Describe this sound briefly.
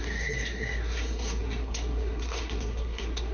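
Scattered light clicks and taps of crab shells and tableware at a crab meal, heard over a steady low hum.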